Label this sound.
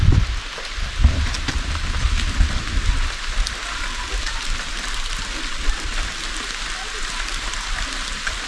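rain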